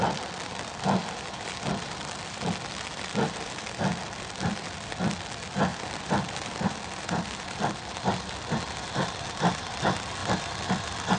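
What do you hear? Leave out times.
Steam locomotive pulling away from a standstill.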